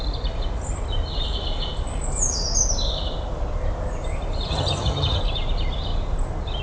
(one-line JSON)
{"title": "Schöneberger Südgelände, Berlin - afternoon park ambience", "date": "2019-04-20 17:30:00", "description": "art & nature park Schöneberger Südgelände, ambience on a warm Saturday afternoon in spring\n(Sony PCM D50, DPA4060)", "latitude": "52.46", "longitude": "13.36", "altitude": "47", "timezone": "Europe/Berlin"}